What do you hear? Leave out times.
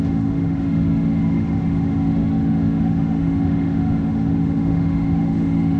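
Boeing 767-400ER's turbofan engines at takeoff thrust, heard from inside the cabin: a loud, steady roar with rumble from the runway during the takeoff roll.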